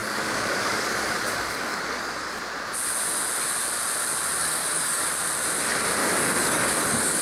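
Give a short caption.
A steady wash of ocean-surf noise in an ambient track.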